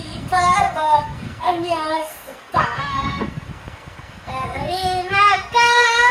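A young boy singing on his own with no accompaniment, in short phrases broken by pauses, ending in long held notes that waver in pitch.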